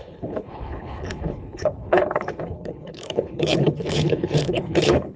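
Socket ratchet wrench being worked to loosen the bolts holding an injection pump to its base: a run of about seven quick rasping clicks, roughly three a second, in the second half, after some scraping and a short squeak about two seconds in.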